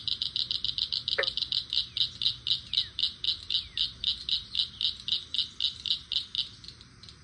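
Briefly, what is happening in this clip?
Insects calling in a fast pulsing buzz.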